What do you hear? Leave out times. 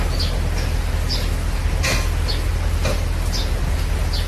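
Low steady rumble of a tractor engine running.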